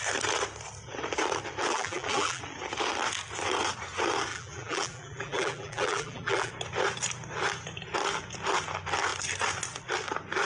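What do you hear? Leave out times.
Close-miked crunching and chewing of ice discs coated in matcha powder.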